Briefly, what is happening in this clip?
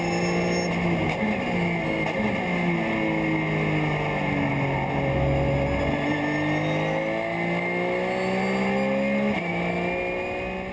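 Race car engines at high revs, their pitch climbing and dropping through gear changes as cars pass: first a turbocharged Mitsubishi Lancer Evolution.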